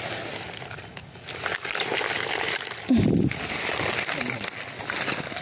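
Footsteps through short grass, with rustling, crackling and scattered clicks, and a short low voice sound about three seconds in.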